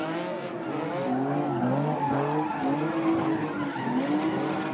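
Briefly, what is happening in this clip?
A car doing donuts.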